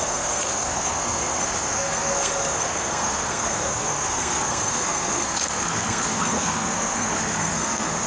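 Steady high-pitched drone of an insect chorus in the grass, with one light click about five and a half seconds in.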